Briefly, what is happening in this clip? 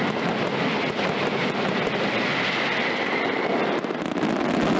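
Mascletà.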